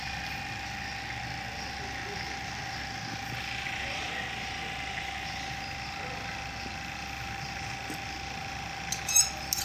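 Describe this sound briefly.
Scissors snipping through cloth.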